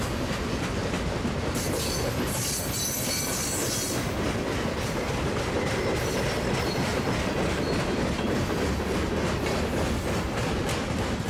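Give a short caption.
Loaded coal hopper cars of a freight train rolling past with a steady, heavy rumble and clatter of wheels on rail.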